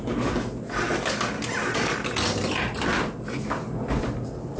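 Scattered light clicks, knocks and rustles of kitchen items being handled, irregular and fairly quiet.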